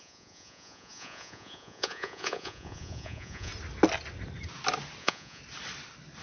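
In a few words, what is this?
camp cookware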